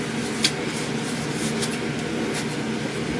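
Steady low hiss of room tone with a few faint rustles and small ticks from a fabric shower cap being adjusted and pinned on the head.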